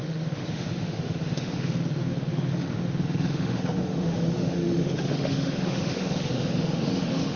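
Steady low hum of a running motor engine, with a few faint clicks over it.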